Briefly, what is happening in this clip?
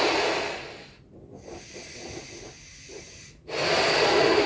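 Latex party balloon being blown up by mouth.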